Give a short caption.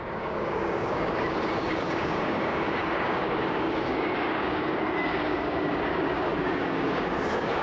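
Airbus A321 jet airliner on approach and landing, its engines giving a steady rushing noise with faint whining tones that slide slowly down in pitch as it passes.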